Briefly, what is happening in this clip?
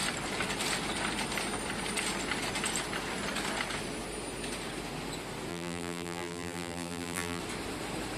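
Woolen mill machinery, carding and spinning machines, running with a steady mechanical din.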